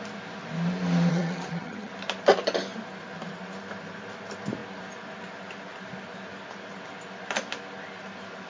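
Small metal repair tools, tweezers and a precision screwdriver, clicking and tapping as they are handled and set down on a cutting mat, loudest in a quick cluster of clicks about two seconds in and again briefly near the end. A steady low hum runs underneath, with a short low hum about half a second in.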